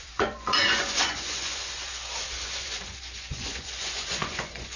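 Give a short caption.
Kitchen tap running into a sink, with dishes and utensils knocking now and then.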